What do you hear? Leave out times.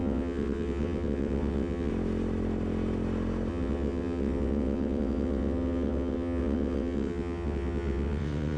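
CFMoto 450 ATV's single-cylinder engine running steadily under way, the throttle easing off and opening again several times.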